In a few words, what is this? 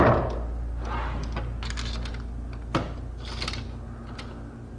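tape measure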